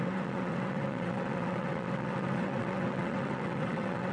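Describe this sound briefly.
Microwave oven running: a steady low electrical hum with a fan whir over it.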